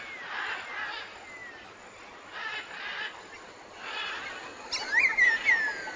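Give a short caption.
Wild birds singing.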